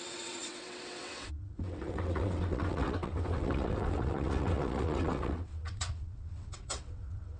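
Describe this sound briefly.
Electric table saw running and ripping a fiberboard sheet: a steady motor hum with the hiss of the blade cutting.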